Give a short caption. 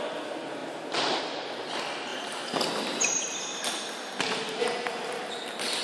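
Table tennis balls clicking off tables and bats in a reverberant sports hall, a few sharp ticks scattered through, over a murmur of voices.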